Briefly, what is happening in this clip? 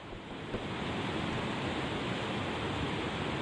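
Steady rushing noise of a flood-swollen river in spate after heavy monsoon rain.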